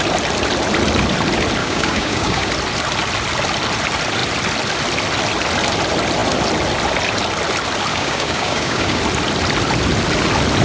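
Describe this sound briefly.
Small lake waves washing in over a cobble beach and streaming back between the stones.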